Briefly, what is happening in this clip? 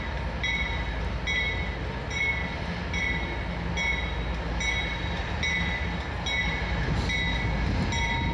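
GE ES40DC locomotive with its GEVO V12 diesel approaching and passing close by.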